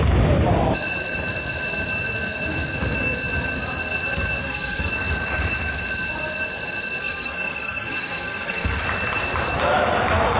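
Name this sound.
buzzer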